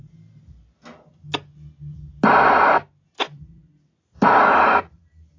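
General Electric CB radio's speaker giving two loud bursts of static, each about half a second long and cut off sharply, with a few sharp clicks between them and a faint low hum underneath.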